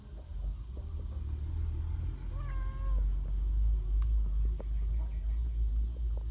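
A cat meows once, a short call about two and a half seconds in. Under it runs a low rumble that grows louder through the middle and is louder than the meow.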